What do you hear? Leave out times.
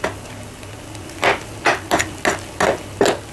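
Metal spoon stirring a thick vegetable dough in a glass bowl: a few scattered clicks.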